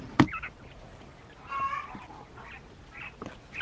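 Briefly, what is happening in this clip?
Japanese (Coturnix) quail giving short chirping calls several times.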